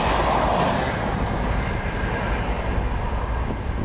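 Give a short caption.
EMD WDP-4B diesel locomotive passing at high speed, about 130 km/h.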